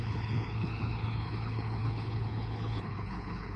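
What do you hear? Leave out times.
Massey Ferguson 385 tractor's diesel engine running steadily under load as it drives a PTO-powered straw reaper chopping wheat stubble, a constant low drone.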